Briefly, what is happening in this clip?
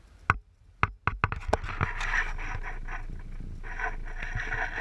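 Car driving slowly over a rough dirt road, heard through a car-mounted camera.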